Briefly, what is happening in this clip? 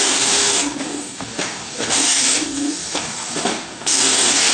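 Semi-automated industrial sewing line for mop fringes running in cycles.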